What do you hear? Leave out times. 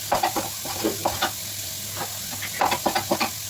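Knife tapping and clicking on a plastic cutting board in irregular clusters as chicken breast is cut into cubes, over a faint steady sizzle of onions frying in a pan.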